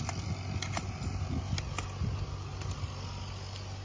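A knife striking a steel plate as carrots are diced, a few sharp irregular clicks, over a steady low motor hum.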